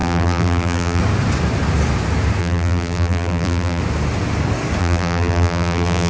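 Steady road traffic noise: a continuous rumble of motor vehicles on a busy, congested town road.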